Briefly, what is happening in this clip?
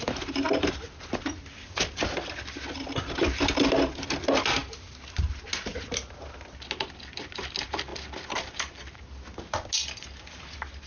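Workshop handling noise from moped restoration: metal parts and hand tools clinking, tapping and rattling as parts are fitted.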